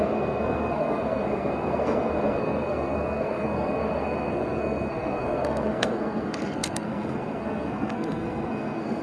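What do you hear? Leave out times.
Hokkaido Shinkansen train running, heard from inside the passenger car.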